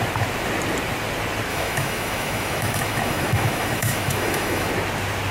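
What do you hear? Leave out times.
A handful of faint, sparse clicks from a lock pick working the pin tumblers of a Lockwood 334C45 padlock under tension.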